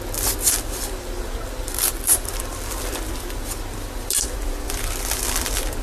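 A few brief, faint scrapes and rustles as a potted Portuguese lace fern is worked out of its pot by hand, the sharpest about four and a half seconds in.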